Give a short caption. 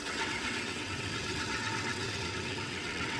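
Wood lathe spinning a bowl blank of Albizia lebbeck (siris) wood while a turning tool hollows its inside: a steady rasping hiss of steel cutting wood over the lathe's hum.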